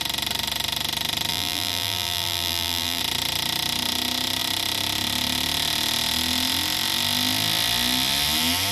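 Fuel injectors in an Autool CT160 injector cleaner and tester firing in rapid pulses during an acceleration test, a steady buzzing chatter. They are mounted upside down to back-flush a clogged injector. The chatter cuts off suddenly near the end, followed by one short beep from the machine.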